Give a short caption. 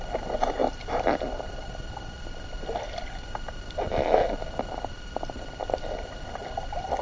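Muffled underwater gurgling and sloshing from a snorkeler swimming close to a submerged camera, in irregular bursts, with bubbles. A faint steady high whine runs underneath.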